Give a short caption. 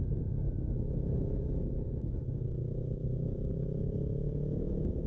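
Kawasaki Ninja 300's parallel-twin engine through a custom aftermarket exhaust, heard from the rider's seat while riding at a fairly steady throttle.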